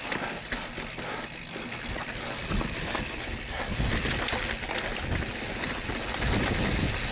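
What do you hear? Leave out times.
Lapierre 27.5-inch mountain bike ridden over rough trail: tyres rumbling and crunching, and the bike rattling and clattering with many small knocks.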